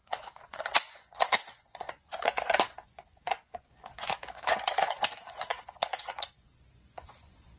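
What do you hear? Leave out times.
Plastic toy ambulance being handled.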